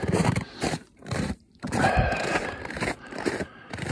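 Footsteps crunching in packed snow, irregular, with a short pause between them partway through.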